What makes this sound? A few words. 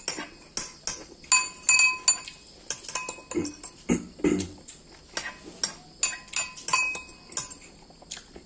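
cutlery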